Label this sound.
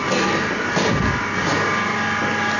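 elevator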